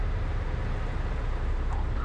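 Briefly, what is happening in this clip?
Single-engine piston airplane's engine and propeller droning steadily through the cockpit at low landing power, through final approach, touchdown and the landing roll.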